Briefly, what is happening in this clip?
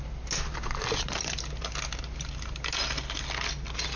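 Small metal mounting hardware (bolts, nuts, washers and brackets) clinking and rattling as it is handled.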